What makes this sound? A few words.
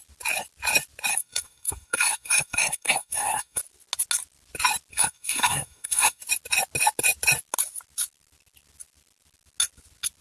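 spoon scraping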